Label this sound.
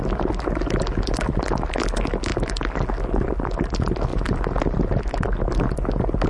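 water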